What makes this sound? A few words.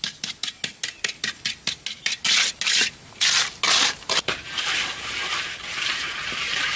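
trowel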